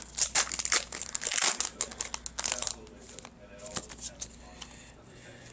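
Foil wrapper of a Pokémon trading card booster pack crinkling and tearing as it is opened, dense for about three seconds. Then a few light clicks and softer rustling as the cards are handled.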